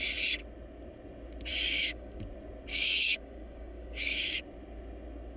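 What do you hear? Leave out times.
Barn owl nestling begging calls.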